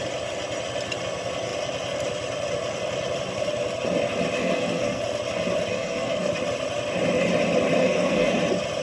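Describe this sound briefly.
Metal lathe running.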